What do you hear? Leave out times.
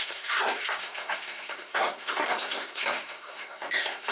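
Plastic parts of a gutted printer clattering and clicking as hands pull and prise components out of its chassis: an irregular run of knocks and rattles.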